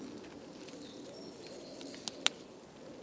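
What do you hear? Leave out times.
Scattered sharp snaps and crackles of plant stems and twigs amid quiet rustling in woodland undergrowth, with faint birds calling.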